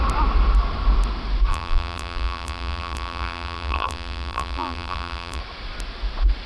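Low rumble of wind and rolling while riding a kick scooter over concrete and asphalt, with a faint regular ticking about twice a second. There is a small knock about one and a half seconds in and another near the end.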